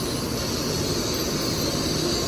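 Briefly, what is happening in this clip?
Tokaido-Sanyo Shinkansen train pulling into the platform and slowing toward a stop: a steady rushing rumble of the passing cars with a high-pitched whine over it.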